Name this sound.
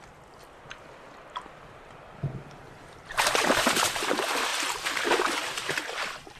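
water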